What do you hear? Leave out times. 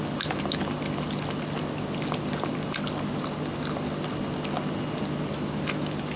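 Cat lapping water at an electric pet drinking fountain.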